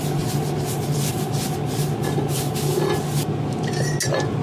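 Light metal-on-metal clinks from work on a Nambu cast-iron kettle during colouring: a soft knock about two and a half seconds in, then two sharp ringing clinks near the end, over a steady low hum.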